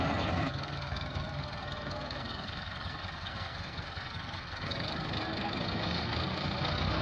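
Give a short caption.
IMT 577 tractor's diesel engine running while it drags a rear blade through dung.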